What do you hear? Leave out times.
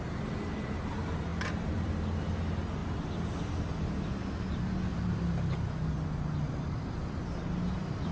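Low, steady rumble of street traffic.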